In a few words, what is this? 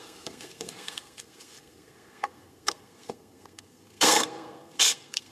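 cordless driver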